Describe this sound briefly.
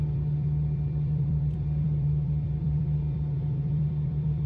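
Steady cabin drone of an MD-90 airliner taxiing with its rear-mounted IAE V2500 turbofans at idle: a strong, even low hum with a faint steady whine above it.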